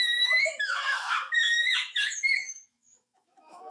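A woman's high-pitched squealing and laughter: a long shrill cry, a breathy burst, then shorter squeals that stop a little under three seconds in.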